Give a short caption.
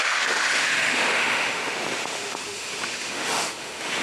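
Light sea surf washing over a pebble beach on a nearly calm sea.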